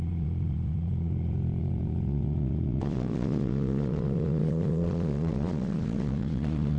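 Harley-Davidson motorcycle's V-twin engine running under way at a steady pace. About three seconds in, the sound changes abruptly: a brighter rush of air noise comes in and the engine note slowly rises as the bike pulls.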